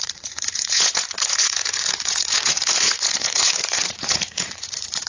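Foil wrapper of a Flair Showcase basketball card pack being torn open and crinkled by hand: a dense run of crackling and tearing, with a sharp click near the end.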